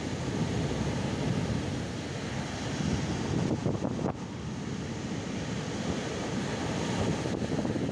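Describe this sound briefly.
Atlantic Ocean surf breaking and foaming up a sandy beach.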